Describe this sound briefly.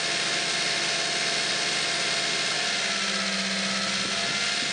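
Subaru Sambar TV1's EN07 658 cc inline four-cylinder engine, with stock intake and exhaust, cold-starting from fully cold.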